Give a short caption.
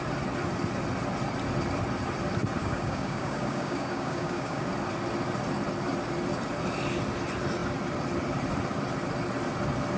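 A steady low mechanical hum, like a running motor.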